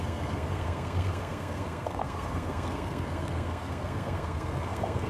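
Ginger and scallion water simmering in a stainless steel pot with sea cucumbers in it: steady bubbling and hiss, with a few small pops.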